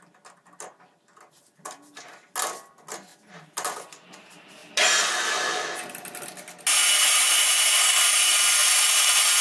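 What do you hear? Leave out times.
Small metal lathe running with a steady whine while a knurling wheel presses a pattern into a steel rod.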